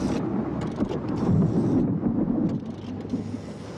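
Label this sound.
vehicle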